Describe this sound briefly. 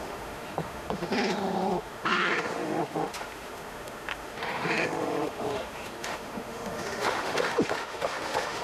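A man calling out to his fishing cormorants with three drawn-out, bleat-like calls.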